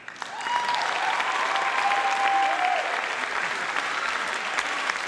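Audience applauding. It breaks out suddenly, builds within about a second and then holds steady, with a few pitched cheers heard in the first few seconds.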